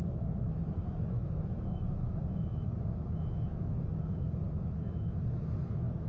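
A vehicle's reversing alarm giving short, high, faint beeps a little over once a second over a steady low rumble.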